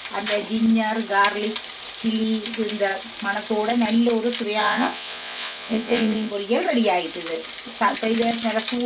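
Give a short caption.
Small nethili (anchovies) frying in a little oil in a non-stick pan, sizzling steadily while a wooden spatula stirs and turns them.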